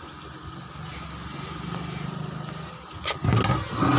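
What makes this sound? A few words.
handling noise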